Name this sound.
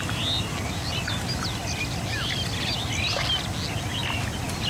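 bird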